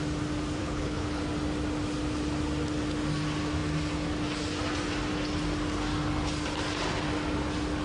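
Steady hum holding one pitch over a hiss of background noise: room tone with no distinct event.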